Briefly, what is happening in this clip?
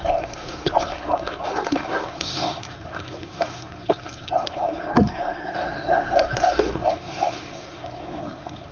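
A waterbird calling in several quick runs of short, nasal notes, mixed with the splashing of a hooked crucian carp thrashing at the surface as it is lifted from the water.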